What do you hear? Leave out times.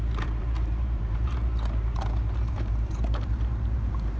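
Siberian huskies chewing ice cubes in a plastic pool: irregular sharp crunches and clicks, with a steady low hum underneath.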